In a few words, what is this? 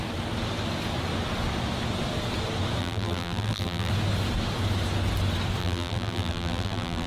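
golf shot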